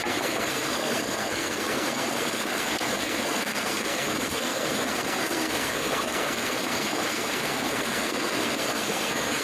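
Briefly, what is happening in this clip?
Running water, a steady rushing with a few faint clicks in it.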